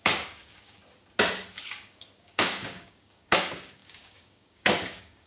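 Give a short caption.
Machete chopping a dry wooden branch.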